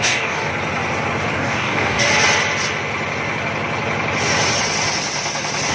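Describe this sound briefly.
Homemade circular saw bench ripping a teak slab lengthwise, with a large blade cutting steadily through the wood under a continuous machine drone.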